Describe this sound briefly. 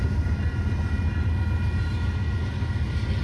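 A VIA Rail passenger train led by a P42DC diesel locomotive rumbling by at low speed.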